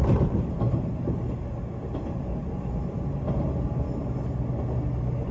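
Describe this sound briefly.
Onboard running noise of a JNR KiHa 185 series diesel railcar: a steady low engine drone mixed with wheel-on-rail rumble and scattered knocks.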